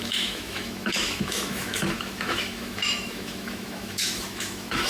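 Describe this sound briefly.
Chopsticks clicking against a glass dipping bowl as a dumpling is fished out and dipped, a series of scattered light clicks and wet handling noises.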